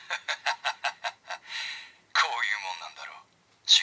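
A Kamen Rider Ouja voice clip played through the small speaker of the CSM V Buckle toy belt. It has a quick run of about eight sharp clicks, a short hiss, a brief burst of voice with no clear words, and a loud sharp hit near the end.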